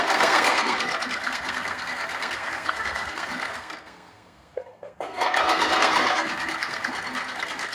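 Electric sewing machine stitching through cloth in two runs, pausing for about a second midway, as a tuck is sewn over a second time to double the seam.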